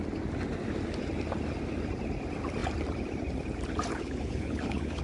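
Steady wind and gently lapping shallow sea water, with a few faint small ticks.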